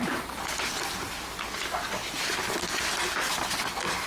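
A stack of loose sheets of drawing paper being leafed through by hand: irregular rustling and crisp crackles of the paper.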